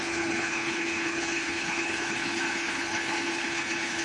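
Engine of a 75 hp farm crawler tractor running steadily as it drives a rear rotary tiller through the soil, with a constant whine over the engine note.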